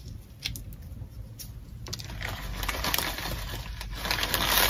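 A clear plastic bag of dried flower petals crinkling as it is handled in gloved hands. There are a few faint clicks at first, then steady crinkling from about two seconds in, loudest near the end.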